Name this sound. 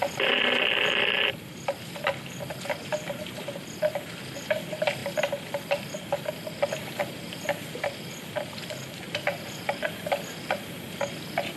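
outdoor ambience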